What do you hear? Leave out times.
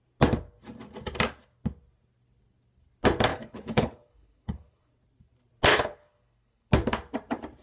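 Rolls of tape, one masking tape and one black, flipped and landing on a wooden tabletop: sharp thunks and short clattering bounces.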